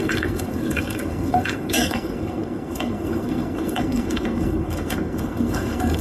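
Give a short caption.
Wet ground coconut squeezed by hand in a steel mesh strainer, coconut milk dripping through, with soft scattered squelches and small clicks.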